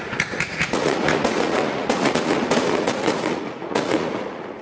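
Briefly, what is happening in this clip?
A 100-shot 40 mm display fireworks cake firing.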